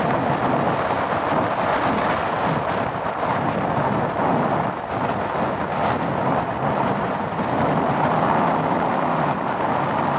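Four Soloviev D-30KP turbofan engines of an Ilyushin Il-76TD running with a steady, rumbling roar that falls away abruptly at the very end.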